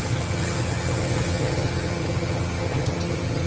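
Steady low hum under an even hiss, with a few faint clicks near the end.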